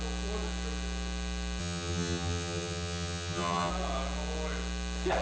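Steady electrical mains hum on the recording, with a faint, distant voice talking off-microphone. Louder voices break in near the end.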